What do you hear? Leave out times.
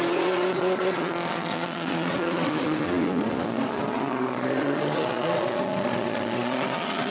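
Several figure-8 race cars' engines revving hard at once, their pitch rising and falling over and over as the cars accelerate and lift around the dirt track.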